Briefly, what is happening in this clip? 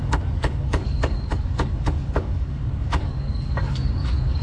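Cleaver chopping roast meat on a chopping board.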